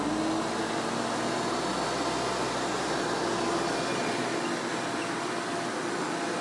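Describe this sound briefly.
Hoover Legacy WidePath upright vacuum, fitted with a Hoover Breathe Easy motor, switched on.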